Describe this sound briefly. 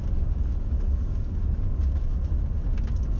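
2008 Audi A6 C6 with its 2.4-litre naturally aspirated petrol V6, heard from inside the cabin while driving: a steady low engine and road rumble. A few short, sharp clicks come through it.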